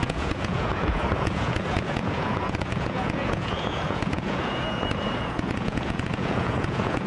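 Fireworks finale: aerial shells bursting in rapid, continuous succession, many sharp bangs a second with no pause. A brief high whistle sounds around the middle.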